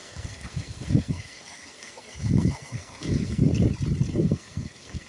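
Garden hose spray nozzle spraying water onto potted plants, a faint steady hiss. Irregular low rumbles come and go over it several times.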